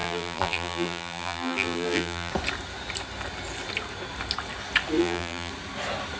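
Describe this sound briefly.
Close-miked mouth sounds of a person eating rice and fish curry by hand: wet chewing and lip-smacking clicks.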